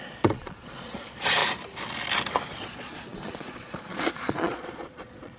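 Irregular scrapes, rustles and a few sharp clicks as a floor jack with a wooden pad on its saddle is set in place under the car's jack point.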